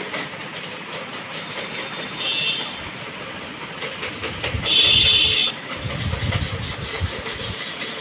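Cloth rustling as a saree is shaken out and folded, over a steady background noise. A faint high squeal comes about one and a half seconds in, and a louder high whistle-like tone sounds for just under a second about four and a half seconds in.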